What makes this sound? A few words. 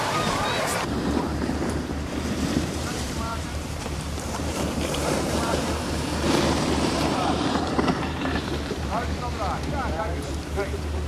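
wind noise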